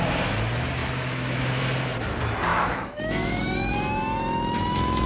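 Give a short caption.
A police siren wailing in slow rising and falling sweeps over running engines.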